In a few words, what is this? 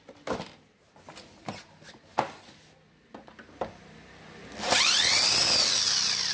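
power drill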